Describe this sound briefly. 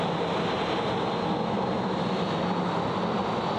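Boeing 737-800's CFM56-7B turbofan engines running steadily as the airliner taxis.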